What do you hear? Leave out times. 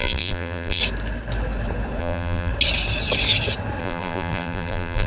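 A metal fork clinking and scraping against a stainless steel plate as noodles are gathered up, in scattered sharp clinks with one longer scrape, with soft chewing in between. A faint steady hum runs underneath.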